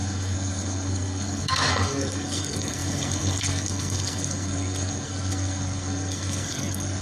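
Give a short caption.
Hot rice-cooking water pouring from a pot through a metal mesh strainer and draining into a steel sink.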